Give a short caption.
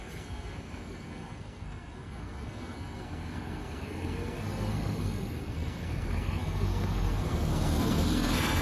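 A Scania K230UB single-deck bus's diesel engine pulls away from a stop.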